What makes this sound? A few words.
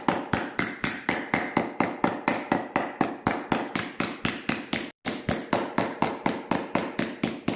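hammer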